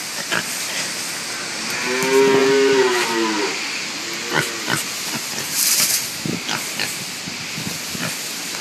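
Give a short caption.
Berkshire-Tamworth cross piglets calling from under a pile of hay.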